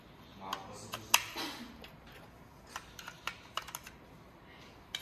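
Sharp plastic clicks and taps as cylindrical batteries are pressed into the spring contacts of a wireless video doorbell's battery compartment: about a dozen irregular clicks, the loudest about a second in.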